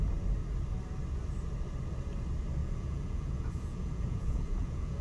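Volkswagen up! with its 1.0-litre three-cylinder engine driving slowly, heard from inside the cabin: a steady low rumble of engine and road noise.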